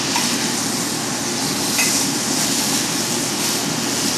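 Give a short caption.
Frog legs sautéing in a hot pan: a steady sizzle.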